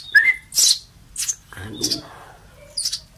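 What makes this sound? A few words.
sparrow chick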